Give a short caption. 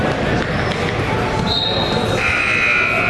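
Indistinct voices echoing in a large gym hall, with repeated thuds and a few short high squeals.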